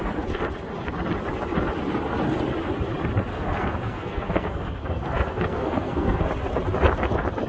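Wind buffeting the microphone over the low rumble of an off-road vehicle driving on a desert sand track. A couple of sharper knocks come in the second half.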